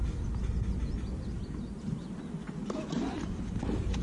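Low outdoor background murmur, then about three seconds in a tennis ball is struck with a short grunt from the player, and a second sharp ball impact follows under a second later.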